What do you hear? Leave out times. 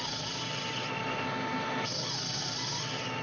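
Metal lathe running with a steady whine, the brass stud spinning in the chuck. The tool bit scrapes the turning brass to score it, giving a high hiss that comes and goes several times.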